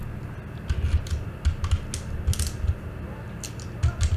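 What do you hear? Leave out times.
Irregular small clicks and taps of hands handling a plastic contactor and its wires while fitting wire ends into its terminals.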